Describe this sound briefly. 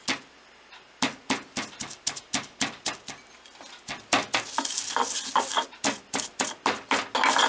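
Wooden pestle pounding chopped nobiru (wild garlic) in a ridged ceramic suribachi.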